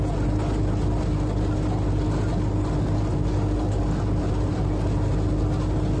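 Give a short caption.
Tractor-driven groundnut (peanut) thresher running steadily under load, a continuous mechanical drone with a constant hum as threshed peanuts stream out of its chute.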